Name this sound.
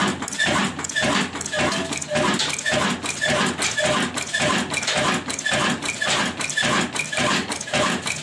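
diesel engine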